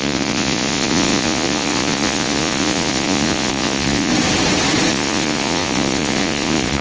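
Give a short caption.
Palm oil mill machinery running, including a large screw conveyor turning in its trough: a loud, steady industrial drone with a low hum.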